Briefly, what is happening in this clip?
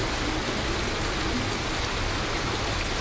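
Steady rain falling in a small thunderstorm, an even hiss with scattered drops ticking, picked up by binaural microphones.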